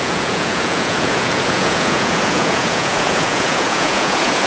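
Small woodland waterfall on a creek running high after heavy rain: a steady rush of white water.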